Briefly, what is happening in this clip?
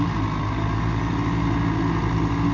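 Mitsubishi BD2E crawler bulldozer's diesel engine running under load as it pushes dirt.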